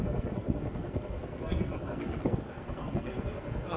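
Low, uneven rumble of wind buffeting the microphone, under faint, muffled talk.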